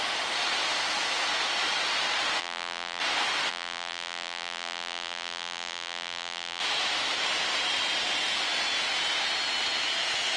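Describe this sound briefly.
Boeing 747-200's four turbofan engines running at taxi power: a steady, loud jet roar with a high whine.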